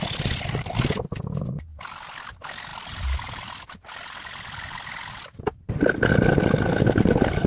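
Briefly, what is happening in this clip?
Metal hand file rasping in repeated strokes along a wooden wand, in a series of short clips.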